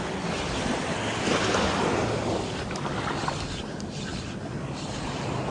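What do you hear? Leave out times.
Small waves breaking and washing up a sandy beach, swelling and ebbing.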